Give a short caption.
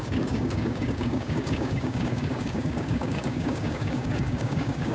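Jaw crusher running under load, its moving jaw working in a fast, steady rhythm as it breaks slabs of rock, with the knocking and cracking of the stone between the plates.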